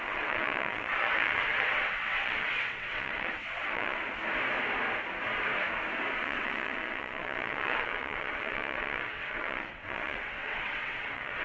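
Water spraying from a handheld shower head onto a soaked down jacket, a steady hiss that dips briefly twice as the spray is moved.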